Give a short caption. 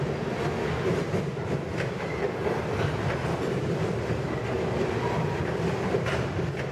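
Freight train of tank cars rolling past: a steady rumble of steel wheels on rail, with clickety-clack from the wheels over the track.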